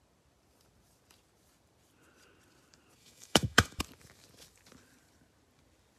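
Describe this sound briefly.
A foil trading-card pack being torn open and its wrapper crinkled.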